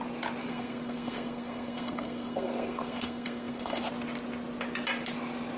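Scattered light clicks and taps from handling a compression tester's rubber hose and metal fittings, over a steady low hum.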